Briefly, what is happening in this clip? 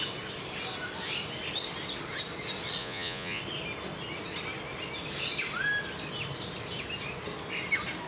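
Many birds chirping and calling at once: a dense scatter of short high chirps.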